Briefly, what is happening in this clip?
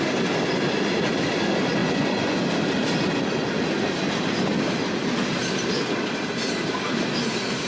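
Freight train of tank cars and coal hoppers rolling steadily past, its wheels rumbling and clicking over the rail joints, with a thin high-pitched squeal from the wheels.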